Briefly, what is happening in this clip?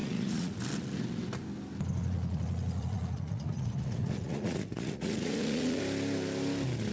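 Off-road truck engines revving hard, the pitch rising and falling in long swells.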